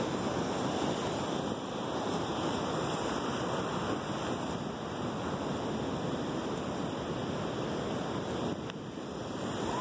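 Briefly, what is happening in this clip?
Sea waves breaking against a rocky jetty and foaming over the rocks: a steady, unbroken rush of surf.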